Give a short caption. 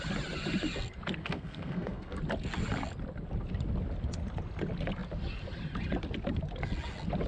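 Wind buffeting the microphone and small waves slapping against the hull of a drifting jetski: a steady low rumble with frequent short knocks.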